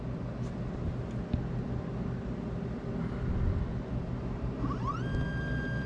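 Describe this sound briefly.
Anycubic resin 3D printer mid-print, with a low steady hum.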